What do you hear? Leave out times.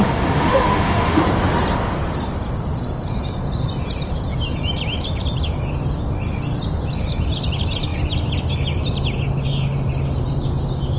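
Street traffic ambience: a steady wash of passing vehicle noise with a few faint short tones.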